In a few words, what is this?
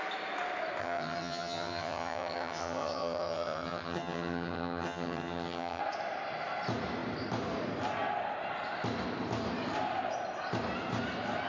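basketball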